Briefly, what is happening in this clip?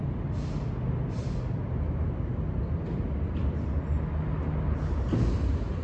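NS-04 rubber-tyred metro train standing at the platform with its equipment running in a steady low rumble.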